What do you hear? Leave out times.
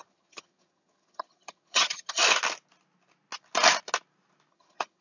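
Foil wrapper of a Topps Chrome trading card pack being torn open and crinkled in three short bursts, with a few sharp single clicks in between.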